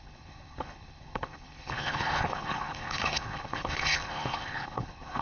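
Steady wind rushing over the microphone of a tandem paraglider coming in to land. From about two seconds in comes a stretch of rustling and scraping with two sharp knocks as the harnesses touch down on the grass.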